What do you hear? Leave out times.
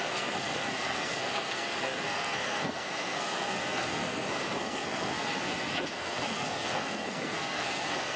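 A rail-mounted ditching machine working along the track: a steady din of its digging wheel, conveyors and engines together with the running of rail wheels, with no break.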